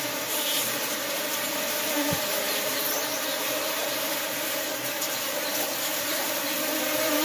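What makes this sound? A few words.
bees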